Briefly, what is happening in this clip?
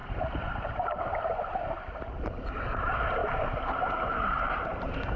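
Muffled underwater sound picked up by a camera below the sea surface: rushing, gurgling water over a steady low rumble.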